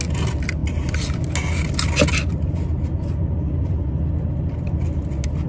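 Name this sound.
cardboard box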